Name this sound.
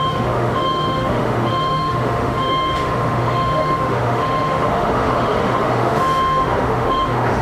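reversing beeper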